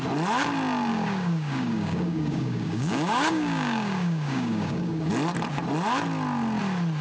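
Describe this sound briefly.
Lamborghini Huracán Performante's 5.2-litre V10 free-revved while parked. It gives a run of quick blips, each climbing and falling straight back.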